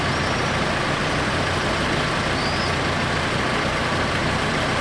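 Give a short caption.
Steady hum of cars idling and street traffic while the level-crossing barriers are down.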